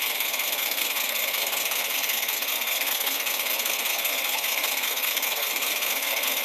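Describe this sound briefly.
PM Research No. 7 model steam engine running steadily on steam: a fast, even patter of exhaust beats and light mechanical rattle over a continuous hiss of steam.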